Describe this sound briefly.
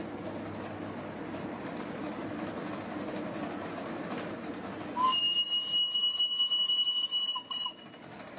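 Roger Marsh Romulus-class miniature live-steam locomotive, a 0-4-0 well tank, running along its track.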